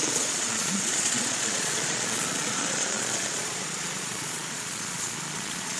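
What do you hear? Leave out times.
Road traffic passing close by: engines of passing vehicles rise and fall over a steady road noise.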